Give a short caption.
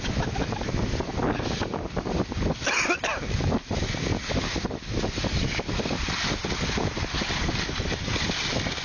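Wind buffeting the microphone as a skier moves downhill, mixed with the hiss and scrape of skis sliding over snow.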